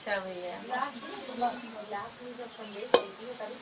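Jaggery-and-Rhizobium culture solution poured from a metal vessel into a clay pot of green gram seeds, a brief light pour over the first second or two, then a single sharp knock about three seconds in. Faint voices in the background.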